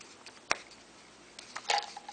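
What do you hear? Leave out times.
Plastic clicks and rattles of a Stanley ratcheting screwdriver being handled, its yellow end cap twisted in the fingers. The clicks come singly and in irregular clusters.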